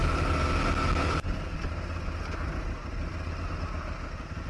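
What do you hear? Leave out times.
Motorcycle riding at speed, heard from the rider's seat: a steady engine rumble mixed with heavy wind and road noise.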